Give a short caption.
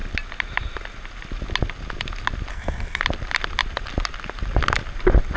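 Heavy rain, with drops striking the camera close to the microphone as sharp, irregular taps over a low wind rumble.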